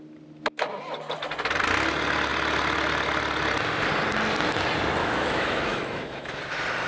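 JCB backhoe loader's diesel engine cold-starting in freezing weather after a night on its block heater. A few clicks, then it catches about one and a half seconds in and runs loud and steady as it warms up.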